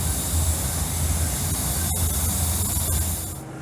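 Steady hiss over a low hum from a working steam-heated distillation column. The sound drops away near the end.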